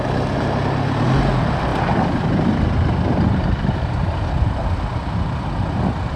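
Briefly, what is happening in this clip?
Toyota Land Cruiser Prado SUV driving on a snow-covered road.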